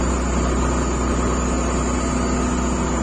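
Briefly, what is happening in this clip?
Fishing boat's engine running steadily under way, a constant drone with a low hum.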